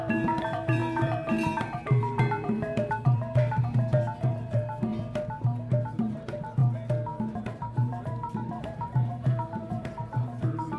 Concert of a gamelan ensemble in the back yard of an abandoned hospital in the evening of the opening day of Biennale Mediations
Poznan, Poland, 11 September 2010, 21:01